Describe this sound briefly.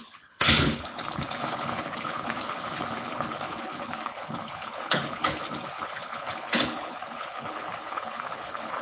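Soup boiling hard in a metal pot: a steady bubbling hiss with scattered light clicks and taps.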